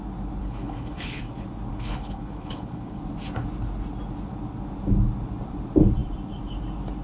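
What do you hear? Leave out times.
Pen scratching on paper in short strokes.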